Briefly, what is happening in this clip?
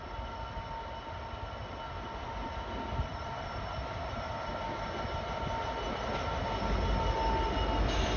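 Freightliner Class 66 diesel locomotive with its two-stroke V12 engine approaching slowly with a train of ballast hopper wagons, getting steadily louder as it draws alongside.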